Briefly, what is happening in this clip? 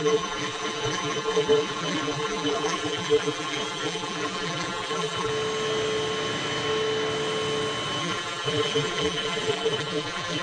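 High-frequency WT62 spindle of a dental milling machine, milling ceramic.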